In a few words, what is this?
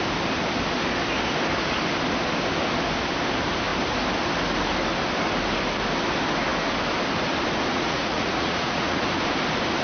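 ambient noise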